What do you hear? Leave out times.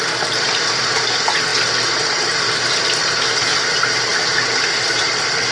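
Bathroom faucet running steadily into a sink while a makeup brush is rinsed under the stream.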